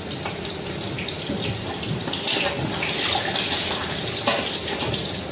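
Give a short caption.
Quail frying in hot oil in wide pans.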